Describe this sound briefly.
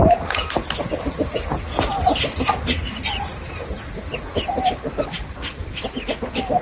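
Chickens clucking faintly.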